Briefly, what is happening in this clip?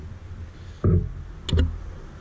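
Several hollow thumps and knocks on an aluminum boat's deck and hatches.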